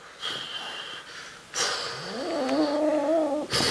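A kitten letting out one long, drawn-out meow that rises at the start and is held for about two seconds. A brief knock follows near the end.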